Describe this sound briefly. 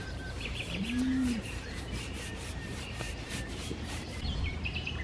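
Songbirds chirping and singing over a low rural background.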